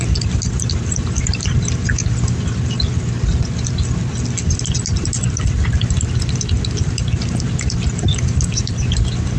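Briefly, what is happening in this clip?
Gray tabby cat eating salmon cuts in gravy from a glass saucer: faint, wet chewing and licking, many small irregular clicks.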